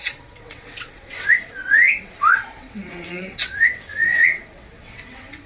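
Indian ringneck parrot giving a series of about five short, rising whistles, with a brief low voice-like call in the middle of them.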